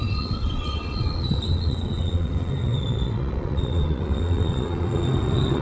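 GO Transit commuter train pulling into the station, its wheels squealing in several thin high tones that come and go over a steady low rumble.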